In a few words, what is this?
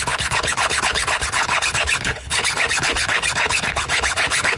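file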